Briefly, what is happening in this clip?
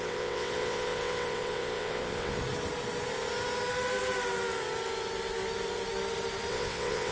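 Brushless motors and 5x4 props of a ZMR 250 racing quadcopter (RCTimer 2300kv motors) heard from its onboard camera: a steady buzzing whine of several close pitches that wobble apart and together as the throttle changes, over a rush of air noise.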